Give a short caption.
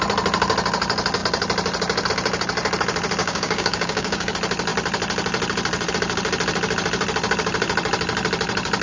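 Toy model steam engine running steadily.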